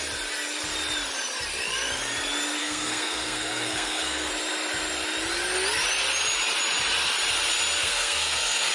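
Wall sander's brushed motor running on a test, now on adapted Makita carbon brushes that replaced the burnt-out originals; the motor works again. A steady whine that sags slightly about one and a half seconds in, then climbs to a higher pitch about five and a half seconds in and holds there.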